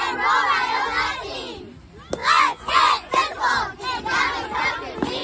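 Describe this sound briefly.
A squad of young girl cheerleaders shouting a cheer together in short chanted phrases with brief breaks between them.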